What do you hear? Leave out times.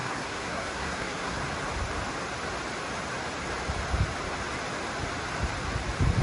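Heavy rain falling as a steady hiss.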